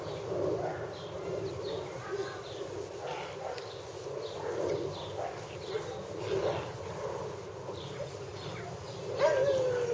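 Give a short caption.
Hungarian Vizsla puppies playing tug-of-war, with many short yaps and cries.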